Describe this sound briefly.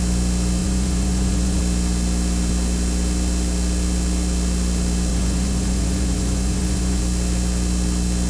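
Steady low electrical hum with a layer of hiss, unchanging throughout, with no game sounds.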